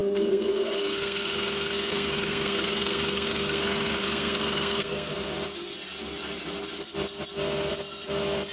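Belt sander driven by a DWT bench grinder motor, running with a steady hum while the end of a steel tube is ground against the abrasive belt. The grinding rasp is strongest for the first few seconds, eases and comes and goes in the middle, and picks up again near the end.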